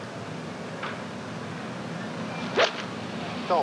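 Golf iron shot struck from the fairway: one sharp click of the clubhead hitting the ball about three seconds in, over steady outdoor background noise.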